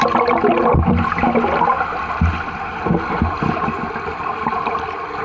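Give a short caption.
Muffled underwater sound in a swimming pool: the sloshing and gurgling of a swimmer's front-crawl strokes, coming and going irregularly over a steady hum.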